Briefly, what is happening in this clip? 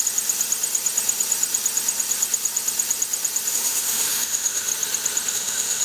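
CNC thread whirling machine cutting a large-pitch worm thread, the whirling cutter ring spinning around the turning shaft: a steady high whine with a fast regular pulse.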